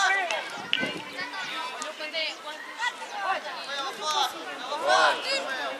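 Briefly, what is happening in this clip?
Several high-pitched voices shouting and calling out during football play, several overlapping.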